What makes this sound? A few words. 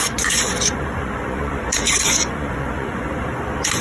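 stir stick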